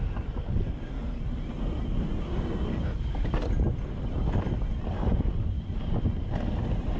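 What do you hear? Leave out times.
Riding noise from a Cannondale Scalpel full-suspension mountain bike on a dirt singletrack: wind rushing over the microphone, tyres on dirt, and frequent knocks and rattles of the bike over bumps.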